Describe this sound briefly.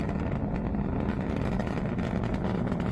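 Rocket engines during liftoff and climb, heard from a distance as a continuous low rumble.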